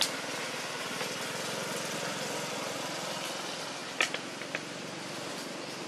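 Steady motor hum, like a vehicle engine running, with a few short sharp clicks, the loudest a little past halfway.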